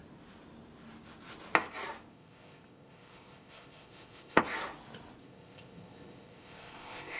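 Kitchen knife slicing through ripe tomatoes and knocking on a wooden cutting board: two sharp knocks, about one and a half and four and a half seconds in, with fainter taps and rubbing between.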